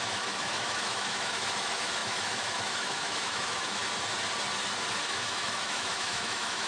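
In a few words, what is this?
fountain firework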